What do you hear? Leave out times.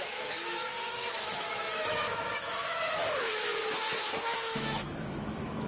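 Formula One cars' 2.4-litre V8 engines running at very high revs as they pass.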